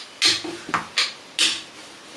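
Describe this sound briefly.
Hand patting and pressing soft naan dough flat on a floured wooden chapati board: irregular soft slaps and sharp taps, bunched in quick runs.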